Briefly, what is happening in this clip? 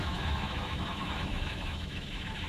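Water draining under pressure from the drain point of a Baxi 600 combi boiler through a hose, a steady rushing hiss that slowly eases as the boiler's pressure is discharged.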